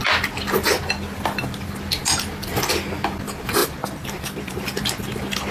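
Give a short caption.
A person eating crunchy food: bites and chewing close to the microphone, in scattered short bursts with a few louder ones.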